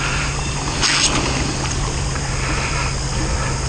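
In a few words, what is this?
dog splashing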